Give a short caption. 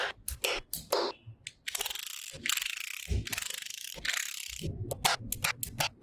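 Magnetic balls clicking and snapping into place in quick runs of sharp clicks. Between the runs come stretches of rattling scraping as rows of balls are slid and pressed along with a clear plastic strip.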